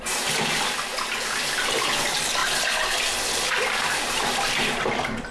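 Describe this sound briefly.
Kitchen sink faucet running into the sink during hand dish-washing.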